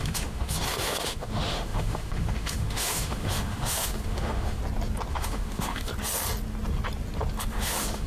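A person slurping noodles close to a clip-on mic, with about five long noisy slurps. Between the slurps come chewing and small wet mouth clicks.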